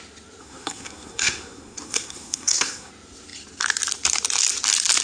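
Foil wrapper of a trading-card pack handled with a few light crinkles, then torn open from about three and a half seconds in, with quick, dense crinkling and tearing.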